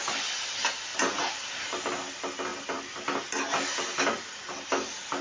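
Grated ash gourd sizzling in ghee in a non-stick kadai, with a spoon stirring and scraping through it in a dozen or so quick, irregular strokes over a steady frying hiss.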